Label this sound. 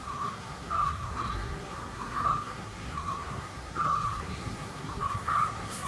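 bird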